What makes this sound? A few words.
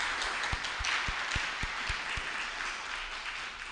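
applause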